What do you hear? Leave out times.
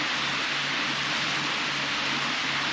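Steady hiss of small waves breaking and washing up a sandy beach.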